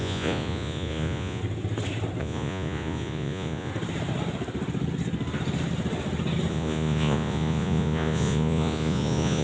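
An engine running steadily with a fast, even pulse, growing louder in the second half.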